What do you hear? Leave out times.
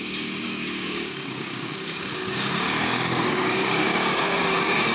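Kawasaki Bayou 250 ATV's single-cylinder four-stroke engine revving up and down as it is ridden.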